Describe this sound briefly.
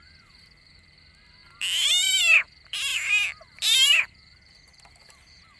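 Rice field frog croaking loudly and close.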